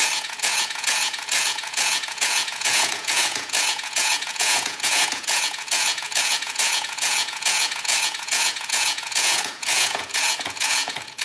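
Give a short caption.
Hamann Manus E mechanical calculator being cranked through an automatic division.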